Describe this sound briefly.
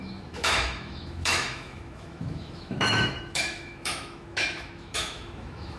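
Repeated sharp metal-on-metal knocks and clinks as a clutch pressure plate is set and trued in a lathe's four-jaw chuck and the jaws are tightened.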